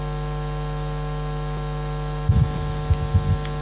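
Steady electrical mains hum in the sound system, with a few short low bumps from about two and a half seconds in.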